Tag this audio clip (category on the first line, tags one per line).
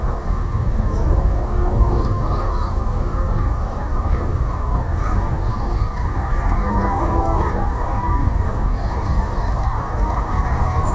Soundscapes > Nature
alice-holt-forest
raspberry-pi
phenological-recording
natural-soundscape
field-recording
meadow
nature
soundscape